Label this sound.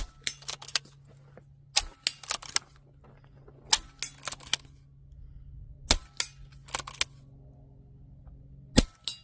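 air rifle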